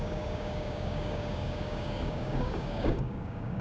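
Power sunroof of a 2018 Chevrolet Impala sliding open: its electric motor runs with a steady whine and stops about three seconds in, heard inside the car's cabin.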